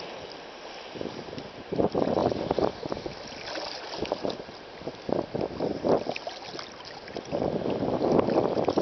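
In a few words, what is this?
water splashing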